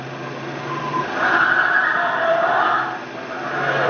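Car engine and tyre noise on a vintage film soundtrack, swelling louder about one and a half seconds in and easing off near the end, with the thin sound of 8mm film-projector playback.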